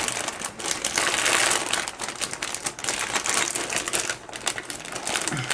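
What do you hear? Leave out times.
A clear plastic bag of model-kit parts crinkling and rustling as it is handled, with many small crackles throughout.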